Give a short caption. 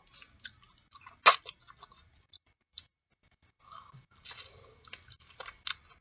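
Close-up mouth sounds of eating boiled artichoke leaves: irregular wet smacks, sucking and chewing as the soft flesh is pulled off each leaf with the teeth.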